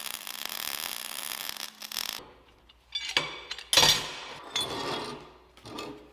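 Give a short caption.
Arc welding on a steel bracket.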